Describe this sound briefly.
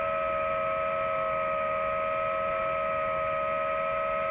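DJI FPV drone's motors and propellers whining in flight, a single steady pitched tone.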